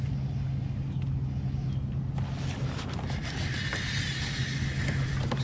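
Boat motor running with a steady low hum, with a brief higher hiss about three and a half seconds in.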